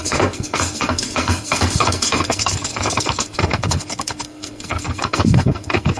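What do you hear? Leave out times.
Wire whisk beating thick, cooked milk pudding in a stainless steel pot: rapid scraping and clicking of the whisk against the pot, in spells with short pauses. A faint steady hum runs underneath.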